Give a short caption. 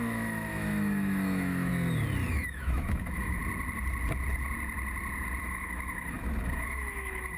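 Honda CBR600RR's inline-four engine slowing down, its note falling steadily.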